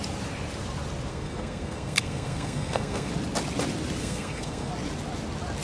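Steady low wind rumble on the microphone, with a few sharp snips of scissors cutting green onion tops, about one and a half seconds in and again around two and a half to three and a half seconds in.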